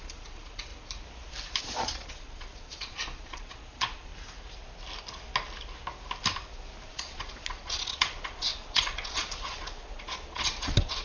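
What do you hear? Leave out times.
Hand ratchet wrench clicking as a bolt on a transmission case is turned out by hand.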